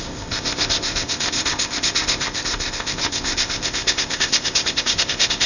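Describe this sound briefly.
Large paper blending stump rubbed in quick back-and-forth strokes over pencil graphite on drawing paper, a steady scratchy rubbing as the shading is smoothed.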